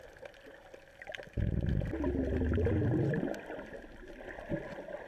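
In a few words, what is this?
bubbles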